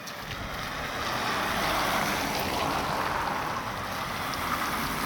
Soundscapes > Urban
car sound 9
Car with studded tires recorded on phone